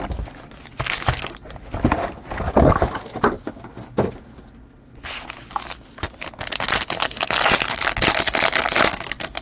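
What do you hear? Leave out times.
Plastic wrap and cardboard card-box packaging being torn open and crinkled as a sealed Panini Phoenix football card box is unwrapped.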